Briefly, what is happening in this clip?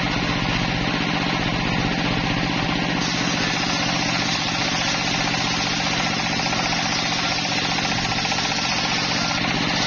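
Engine-driven home-built circular sawmill running steadily, its engine drone constant.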